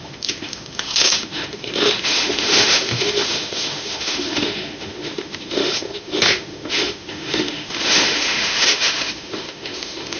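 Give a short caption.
Close-up crunching and chewing of spicy Doritos tortilla chips: irregular crisp crunches.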